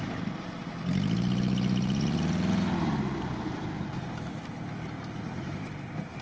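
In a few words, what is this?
car engine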